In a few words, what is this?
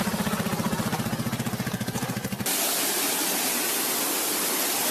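motorcycle engine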